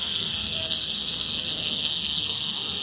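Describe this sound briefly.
Rear hub of an Aceoffix trifold folding bike with external three-speed gearing, its freewheel ratchet buzzing as the wheel spins freely.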